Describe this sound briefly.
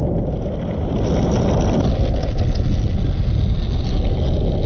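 Skateboard wheels rolling fast over asphalt, a steady low rumble, as the board is towed along by a running husky.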